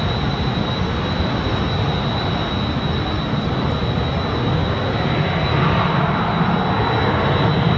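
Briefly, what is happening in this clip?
Kawasaki T-4 jet trainers' turbofan engines running with a steady high whine over a deep rumble.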